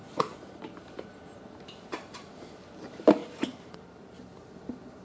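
Scattered plastic clicks and knocks as a new air cleaner housing is tried for fit against the carburettor of a Predator 212 engine, the loudest knock about three seconds in.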